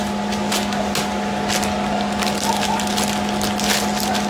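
Plastic zipper freezer bags rustling and crinkling in the hands, with scattered light clicks, the sharpest about a second in, over a steady low hum.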